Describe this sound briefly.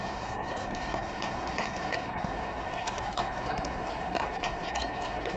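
A Keeshond dog chewing and biting food, with wet smacks and crunches coming as scattered clicks.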